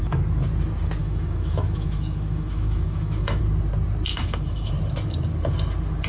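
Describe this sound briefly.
Small plastic clicks and taps of a toy spoon and paddle against the little plastic containers of a Konapun miniature food kit, scattered irregularly, with a soft scraping as the granular toy rice is scooped.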